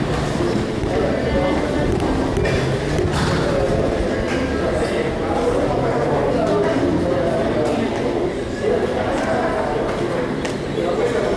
Av. Álvaro Ramos - Quarta Parada, São Paulo - SP, Brasil - hall Sesc
captação estéreo com microfones internos